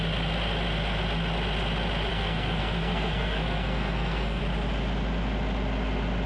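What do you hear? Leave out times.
Silent-enclosure 50 kVA diesel generator set (GFS 40W) running steadily at constant speed, a heavy, unbroken low engine sound with a steady hum.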